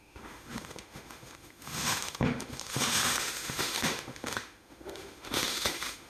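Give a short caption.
Packing tape on a cardboard shipping box being slit with scissors and torn off.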